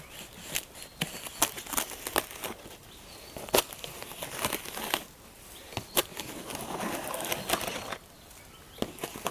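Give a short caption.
Birch bark being pried and peeled away from the trunk, with a run of dry crackling, snapping and rustling as the sheet comes loose and is worked around the tree.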